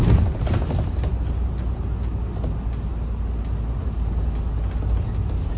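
Inside a moving bus: a steady low rumble of the engine and road, with scattered light clicks from the cabin.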